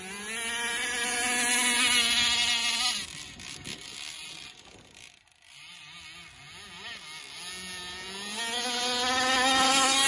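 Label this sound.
RC boat engine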